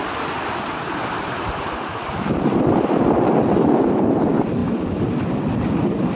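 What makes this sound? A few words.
wind and water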